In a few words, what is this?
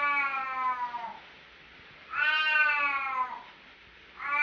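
cat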